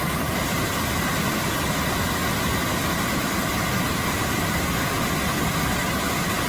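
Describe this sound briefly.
A mountain stream rushing over a low rock cascade in a steady, loud, unbroken roar of white water, running high after heavy rain.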